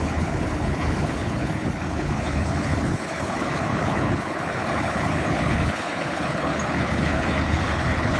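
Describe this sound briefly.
Heavy diesel dump trucks and earthmoving machinery running steadily.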